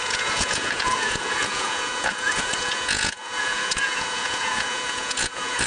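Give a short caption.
Hand chisel paring and scraping the corners of 3/4-inch plywood parts, a long run of short scraping strokes, to square up the round corners left by the CNC end mill. A faint steady whine sits underneath.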